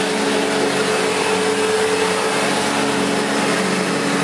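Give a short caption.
Sebo-built Ensign SM2 commercial bagged upright vacuum cleaner switched on, its motor spinning up with a rising whine. It runs steadily while pushed back and forth over carpet.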